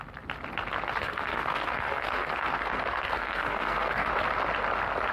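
Large crowd applauding, many hands clapping at once, swelling in about half a second in and then holding steady.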